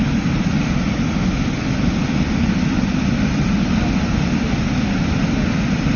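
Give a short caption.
Water pouring over a low weir and churning in the channel below: a deep, steady rushing noise that does not change.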